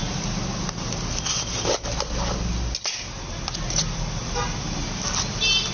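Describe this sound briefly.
Street traffic: a steady low engine rumble.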